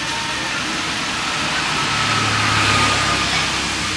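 A motor vehicle's engine hum over general traffic noise. It swells about halfway through and eases off near the end, like a vehicle passing.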